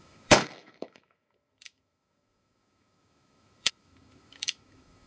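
Cimarron 1860 Army Richards Transition Type II conversion revolver firing .45 Long Colt: one loud shot about half a second in, with a trailing echo, then a second, sharper and shorter report near four seconds in, followed by two quick light metallic clicks.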